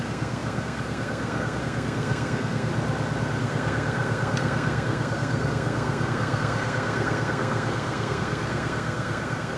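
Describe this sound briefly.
A faint, steady mechanical hum with a thin, high steady whine over it, like a motor or fan running.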